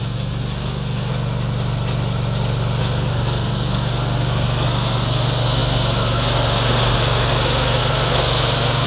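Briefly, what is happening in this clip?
Small engine of a walk-behind motor unit running steadily as it drives a front-mounted hay pusher through cut hay on a steep slope.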